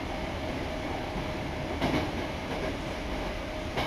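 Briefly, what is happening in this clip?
Hankyu commuter train running, heard from inside the car.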